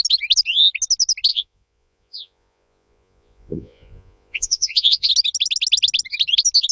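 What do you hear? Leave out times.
European goldfinch singing: three bouts of rapid, liquid twittering separated by short pauses, with a few single call notes between them. The last bout ends in a fast buzzy rattle.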